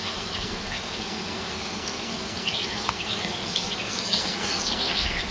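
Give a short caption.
Honeybees buzzing steadily around an open hive, with scattered light clicks and rustles.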